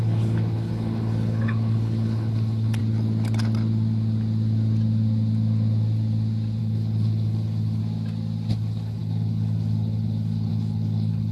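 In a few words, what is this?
engine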